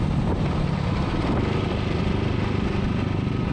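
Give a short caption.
Motorcycle engine running at a steady cruising pace, heard from on board the bike, with a continuous drone whose pitch shifts a little now and then with the throttle.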